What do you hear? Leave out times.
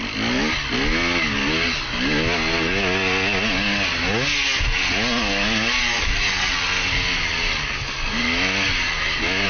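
KTM 250 EXC two-stroke dirt-bike engine revving hard, its pitch climbing and dropping again and again as the throttle is worked through the gears, over steady wind rush on the microphone.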